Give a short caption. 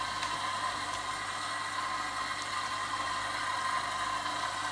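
AEG Lavamat Protex washing machine running a cold jeans wash: a steady motor hum with a constant higher whine over it, which came on suddenly just before.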